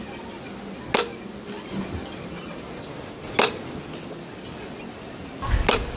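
Carbon arrows from a recurve bow striking a foam target boss: three sharp smacks about two and a half seconds apart, with quiet between them.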